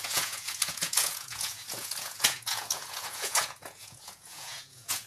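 Plastic packaging of a diamond-painting kit crinkling and rustling as it is handled and folded, in irregular crackles. It eases off for about a second shortly before the end, then crinkles again.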